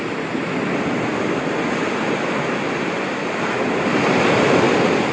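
Small lake waves breaking and washing up on a sandy, pebbly shore in a steady rushing wash, swelling a little about four and a half seconds in.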